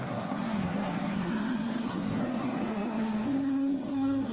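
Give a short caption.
Several speedway street sedan race cars racing together, their engines running at high revs with overlapping notes that rise and fall in pitch as they go by.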